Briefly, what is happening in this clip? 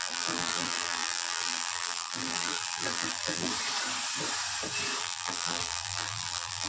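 Mutton and cluster-bean curry sizzling in an aluminium pressure cooker pan while a spoon stirs it, scraping and knocking against the pot.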